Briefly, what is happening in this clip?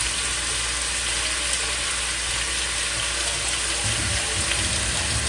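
Ground beef sizzling in a pot.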